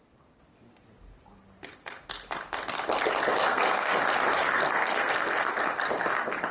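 Audience applauding: a few scattered claps about one and a half seconds in swell quickly into full applause, which dies away shortly before the end.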